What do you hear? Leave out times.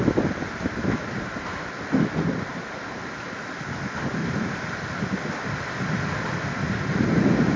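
Outdoor ambience with a steady noisy hiss and a few low gusts of wind on the microphone.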